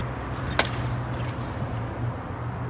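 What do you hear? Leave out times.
Light clicks and small rattles inside a parked car over a steady low hum.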